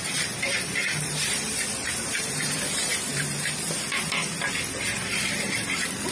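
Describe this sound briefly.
Metal spatula scraping and knocking against a wok in quick, irregular strokes as fried rice is stir-fried, over the steady sizzle of the frying rice.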